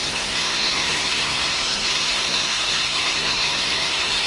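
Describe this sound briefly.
Band sawmill running steadily: a constant loud hiss from the machine and its moving blade, with a faint steady tone underneath.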